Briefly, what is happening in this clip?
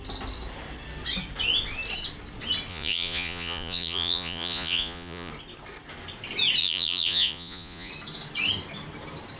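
Several colour canaries singing and calling at once: a continuous high warbling of chirps and whistles.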